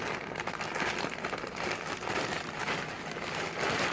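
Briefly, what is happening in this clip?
Thin clear plastic packaging bag crinkling and crackling as it is handled and pulled off a handbag.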